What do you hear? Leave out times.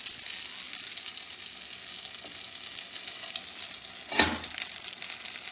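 Frozen gyoza frying in a pan with their frozen-in oil and starch, a steady sizzle that slowly dies down as the crisp lattice forms. A few short knocks break in.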